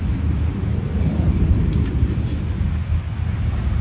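Steady low rumble of wind buffeting the microphone, with one faint tick about two seconds in.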